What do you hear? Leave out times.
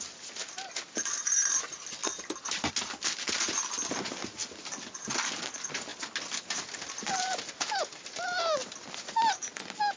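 Seven-week-old rough collie puppies scampering and tussling on newspaper over a wooden floor: constant paper rustling and scrabbling.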